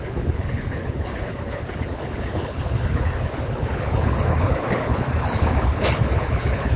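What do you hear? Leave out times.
Container wagons of a broad-gauge freight train rolling past.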